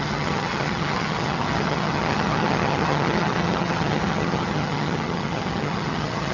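Steady rushing water noise picked up by a microphone underwater in a dolphin pool, even and unbroken, with no clear whistles or clicks standing out.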